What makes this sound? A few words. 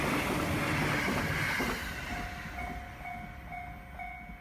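level crossing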